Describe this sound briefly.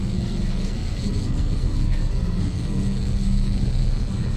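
Fishing reel being cranked in stretches, its gears whirring and clicking as a small hybrid striped bass is reeled in, over a steady low hum.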